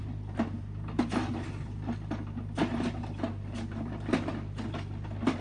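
Mini excavator's diesel engine running steadily while its bucket works dirt and gravel against the limestone wall, with irregular sharp knocks and clanks, about two a second.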